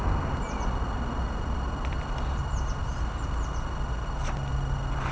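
Steady low rumble of wind and road noise on the microphone while riding an electric bike along a lane. Small birds chirp a few times.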